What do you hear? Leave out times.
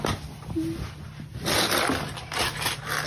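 Loose plastic LEGO bricks clattering and clicking as hands rummage through a box of bricks.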